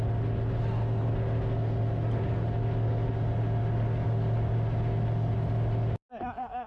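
A boat motor running at a steady speed: a constant low hum with overtones over a steady hiss, which cuts off abruptly near the end.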